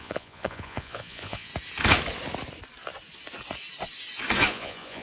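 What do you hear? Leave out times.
Downhill mountain bike clattering and rattling over roots and rocks.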